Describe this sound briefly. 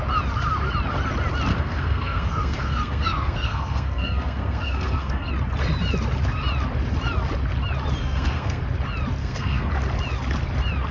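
A flock of birds calling continuously, many short overlapping calls, over a low steady rumble.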